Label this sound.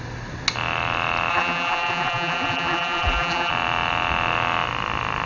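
blood pressure monitor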